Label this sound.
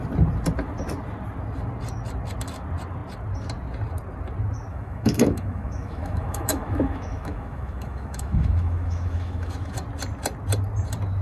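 battery terminal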